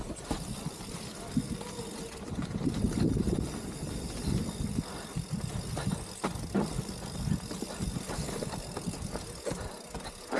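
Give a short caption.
Mountain bike riding down a rough trail.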